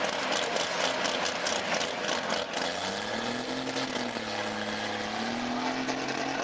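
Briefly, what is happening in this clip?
Turbocharged pulling tractor engine running steadily.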